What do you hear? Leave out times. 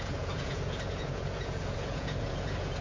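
Engine drone and road noise of a resort tour tram driving along a rough dirt track, heard from inside the open tram, steady throughout with a haze of small knocks and rattles.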